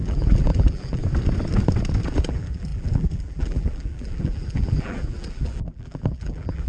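Mountain bike descending fast over a dry dirt trail: knobbly tyres rumbling on the ground, wind buffeting the camera microphone, and a stream of sharp knocks and rattles from the bike as it hits roots and bumps. The rumble drops out briefly about six seconds in.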